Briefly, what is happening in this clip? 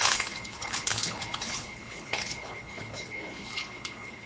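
A person biting into and chewing a Taco Bell chalupa with a fried shell.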